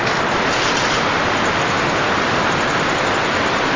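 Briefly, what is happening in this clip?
Steady rushing of a mountain stream's flowing water.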